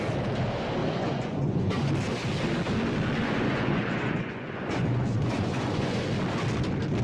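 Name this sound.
vehicle fire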